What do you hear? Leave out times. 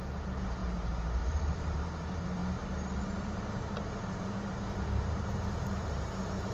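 Heavy diesel engines of a Caterpillar 773F haul truck and a wheel loader running steadily at idle, a constant low drone.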